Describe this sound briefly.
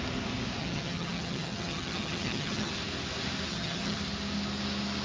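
Diesel single-decker city buses passing close by, their engines running at a steady drone with tyre noise on a wet road.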